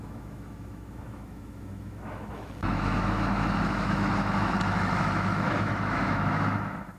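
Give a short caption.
Diesel engines of heavy construction machinery running steadily.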